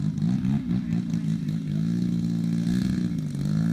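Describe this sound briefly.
Single-propeller engine of a large radio-controlled model aerobatic plane, a Hangar 9 Extra 300, running at low throttle while it taxis on grass. The pitch rises and falls a few times as the throttle is worked.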